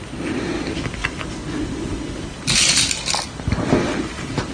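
Fabric being handled while pins are pushed in to hold two layers together: quiet rustling with a few faint light clicks, and a louder rustle about three seconds in.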